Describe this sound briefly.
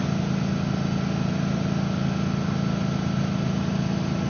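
Steady mechanical hum of running machinery: a deep, unchanging drone with a faint higher whine above it.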